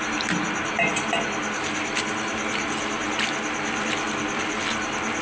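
Water poured into a steel bowl of poha (flattened rice), then a hand swishing and squishing the soaked flakes as they are washed. A few light clicks come through, the clearest about half a second and a second in, and another near the end.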